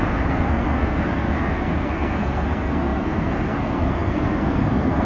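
Boeing 747-400's four turbofan engines at takeoff power as it climbs out, heard from a distance as a steady, low rumble.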